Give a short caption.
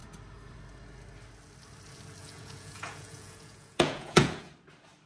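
Chicken breasts frying in oil in a pan with a faint, steady sizzle.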